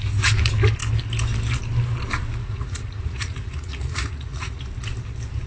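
Three-week-old German Shepherd puppies lapping goat milk from a shallow tray: quick, irregular wet clicks of tongues in the milk, several puppies at once, over a low steady hum.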